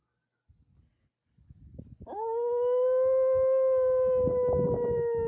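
A man imitating a wolf howl from the diaphragm: one long howl that starts about two seconds in with a quick rise, then holds a steady pitch and starts to sag slightly near the end.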